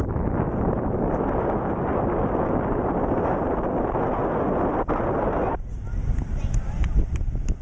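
Wind buffeting the microphone over ocean surf: a steady rushing noise with a heavy low rumble that drops away abruptly about five and a half seconds in, leaving a lighter rumble and faint clicks.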